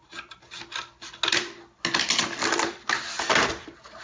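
Scissors snipping cardboard packaging in a series of sharp clicks. About halfway through, louder rustling and scraping of cardboard and plastic takes over as the blaster parts are worked free of the tray.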